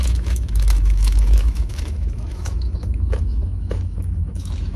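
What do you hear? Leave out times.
A person biting into and chewing a shrimp gyro close to the microphone: irregular crunching and wet mouth clicks, over a steady low rumble.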